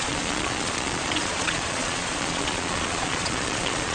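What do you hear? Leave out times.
Steady rain ambience: an even hiss of rain with scattered patters of drops.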